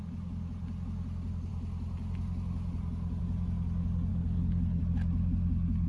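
2005 Chevrolet Corvette's 6.0 L LS2 V8 idling steadily with an even low rumble, growing gradually louder.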